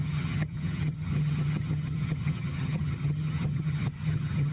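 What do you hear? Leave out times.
Bass boat's outboard motor running steadily at speed across choppy water, with heavy wind buffeting the microphone.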